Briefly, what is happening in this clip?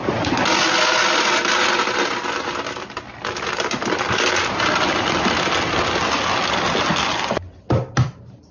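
Dry cat kibble poured from a large bag into a plastic storage container.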